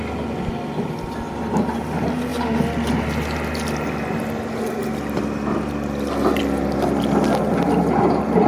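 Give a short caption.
A steady motor hum, with occasional sharp clicks and scrapes from hands digging in dry, crumbly soil.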